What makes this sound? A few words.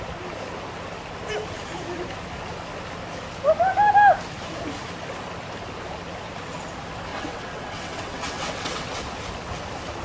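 bird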